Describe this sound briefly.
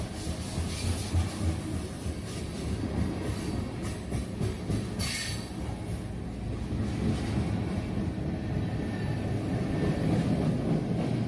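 Freight train of tank cars rolling past, a steady loud rumble with wheels clicking over the rail joints.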